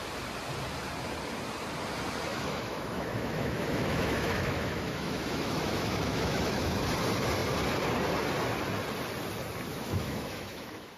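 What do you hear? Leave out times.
Waves breaking and washing up the beach.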